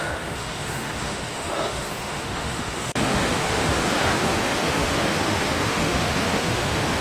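Small forest waterfall rushing steadily, coming in abruptly about two and a half seconds in. Before it there is a quieter outdoor background with a faint steady high tone.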